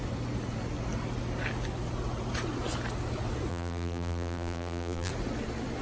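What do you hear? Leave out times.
Backyard swimming-pool ambience: water trickling and splashing over a steady low hum, with a few short faint clicks.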